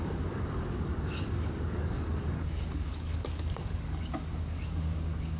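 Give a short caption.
Outdoor ambience on an open golf course: a steady low wind rumble on the microphone, with birds chirping in short, faint calls now and then.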